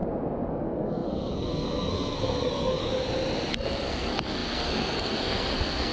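Steady rush of water running down the waterslides into their run-out channels.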